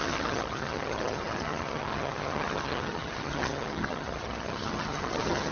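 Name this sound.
ocean waves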